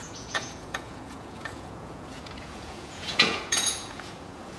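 Metal hand tools clicking and clinking. There are a few light clicks, then a louder metallic clatter with a short ring about three and a half seconds in.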